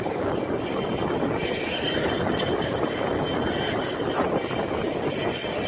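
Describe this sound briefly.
Steady engine roar with a faint high-pitched whine above it.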